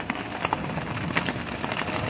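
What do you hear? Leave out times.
Steady rain falling on the ground and nearby surfaces, many separate drops ticking through it.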